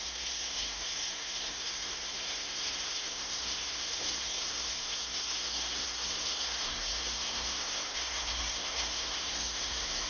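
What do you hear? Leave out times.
Garden hose spray nozzle spraying water: a steady hiss that starts suddenly.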